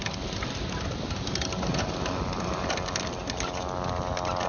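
Pedal-driven beach fishing reel winding in a torpedo's line: chain, sprockets and spool ticking and clicking rapidly. A steady whirring tone joins in from about a second in and fades near the end.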